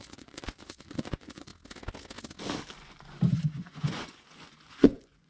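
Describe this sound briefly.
Boots crunching on gravel and firewood rounds knocking together as they are lifted from a tractor's loader bucket and set on a stack.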